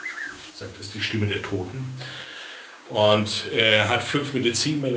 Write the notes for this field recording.
Bei der Besichtigung des Soul of Africa Museums. Der Klang der Stimmme des Museumsleiters Henning Christoph bei der Beschreibung seiner Exponate. Hier auch der Klang eines rituellen Medizinmann Kostüms. At a visit at the soul of africa museum. the sound of the voice of the director Henning Christoph giving a tour through his collection. Here the sound of a ritual mecine man costume. Projekt - Stadtklang//: Hörorte - topographic field recordings and social ambiences